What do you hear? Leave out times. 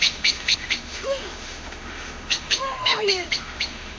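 Woodland birds singing.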